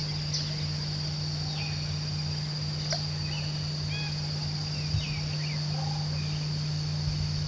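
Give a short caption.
Outdoor ambience: a steady high insect drone with scattered short bird chirps, over a low steady hum.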